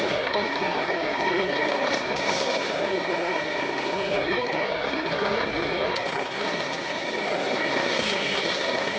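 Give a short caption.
Hand chisel cutting a wooden bed leg spinning on a wood lathe: a continuous scraping of steel on turning wood, with steady, slightly wavering high tones running through it.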